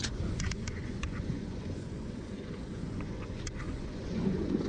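Wind buffeting the microphone and water sounds around a small boat on open water, with a few sharp clicks in the first second and a half and one more a little after the middle from handling a spinning rod and reel.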